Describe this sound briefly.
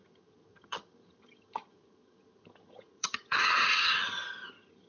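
Close-miked chewing of whole-wheat vegan flapjacks.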